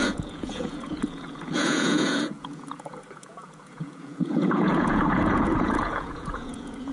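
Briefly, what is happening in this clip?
Scuba diver breathing through a regulator.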